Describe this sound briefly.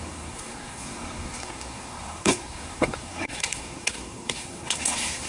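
Wooden pestle pounding chilies, garlic and salt in a wooden mortar.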